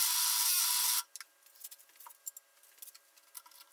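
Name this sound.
power tool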